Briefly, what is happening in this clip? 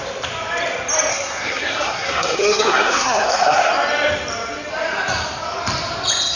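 A basketball being dribbled and bouncing on a hardwood gym floor during a game, with players and spectators calling out, all echoing in a large hall.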